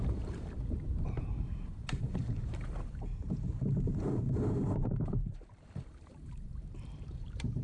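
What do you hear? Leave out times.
Wind rumbling on a kayak-mounted camera microphone over gear-handling noise on a fishing kayak.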